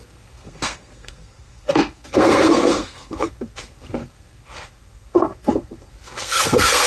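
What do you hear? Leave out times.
Wooden micrometer boxes handled on a workbench: light clicks and knocks.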